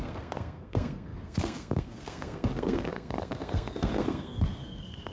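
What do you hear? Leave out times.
Fireworks display: a continuous rapid run of bangs and crackling from aerial shells bursting, with three whistles that fall in pitch.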